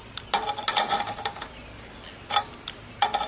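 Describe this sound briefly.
A metal wrench clinking against metal pipe fittings as a brass fitting on a pressure gauge and solenoid valve line is tightened.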